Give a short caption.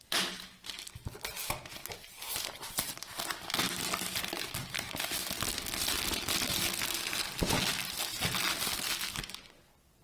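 Hands handling a cardboard retail box, rubbing and sliding over it in two long stretches of rustling, with a few sharp knocks as it is turned or set down.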